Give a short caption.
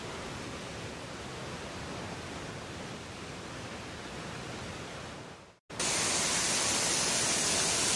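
Waterfall rushing over rocks: a steady roar of falling water.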